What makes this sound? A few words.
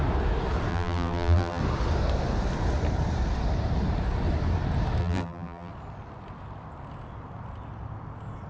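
wind noise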